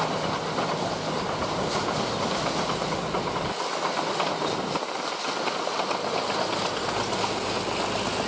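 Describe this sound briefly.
Heavy diesel engines of earthmoving machinery running steadily.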